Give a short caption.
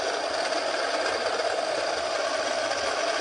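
Electric motor running steadily, turning a shaft and steel wheel rim on a homemade metal frame, with a continuous whirring and rubbing noise.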